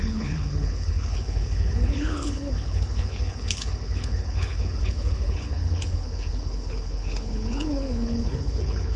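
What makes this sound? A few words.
cat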